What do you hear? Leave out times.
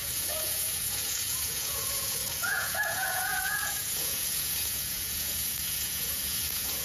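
Pork belly slices sizzling on a hot mookata dome grill.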